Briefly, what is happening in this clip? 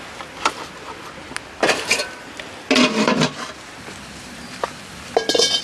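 Light knocks.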